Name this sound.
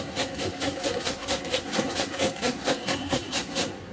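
grater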